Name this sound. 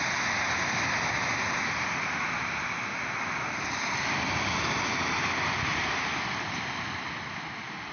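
ocean waves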